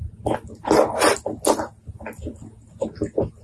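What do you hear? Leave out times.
Close-miked wet chewing and mouth smacking from eating a curry-sauced chicken drumstick and rice by hand. The short, sticky clicks and squishes come at an irregular pace.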